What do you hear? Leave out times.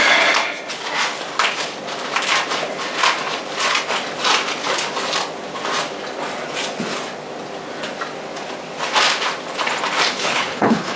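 Fresh corn husks being peeled back and the silk stripped off the cob by hand: a quick run of dry rustling and tearing sounds.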